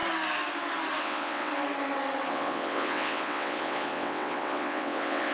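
A field of GT race cars passing one after another at full throttle, several engines sounding at once, each note falling in pitch as its car goes by.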